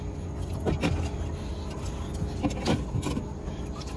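Aluminium soda cans being set down on a glass refrigerator shelf and knocking against one another: four sharp clinks in two close pairs, about half a second in and near two and a half seconds in. A low steady hum runs underneath.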